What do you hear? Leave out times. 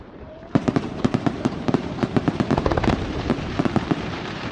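Fireworks display.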